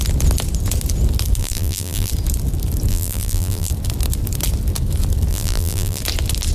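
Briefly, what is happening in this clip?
Wood logs burning in a fireplace, crackling with dense, irregular snaps and pops over a low steady rumble.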